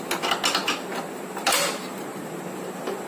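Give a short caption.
A spanner working the motor mounting bolts on a wet grinder's steel frame: scattered metal clicks and ticks.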